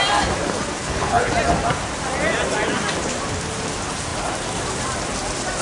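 Steady rain falling, a constant hiss, with a few players' voices calling out briefly at the start and again about halfway through.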